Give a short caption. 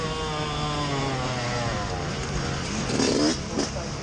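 Yamaha YZ125's single-cylinder two-stroke engine revving hard and dropping off again and again through a motocross lap, the pitch climbing with each burst of throttle and falling on the shifts and braking. Bursts of wind noise on the helmet-mounted microphone run through it.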